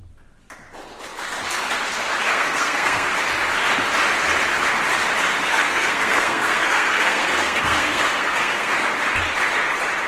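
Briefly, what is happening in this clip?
Small audience applauding.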